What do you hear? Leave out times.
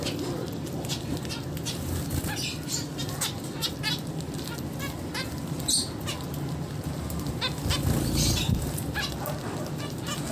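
A flock of zebra finches fluttering their wings as they jostle and take off, with short scattered calls.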